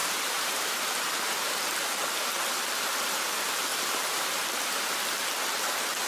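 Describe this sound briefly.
Steady rainfall from a nature-sounds rain recording: an even, unbroken hiss of falling rain.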